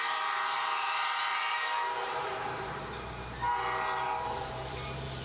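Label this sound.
train horn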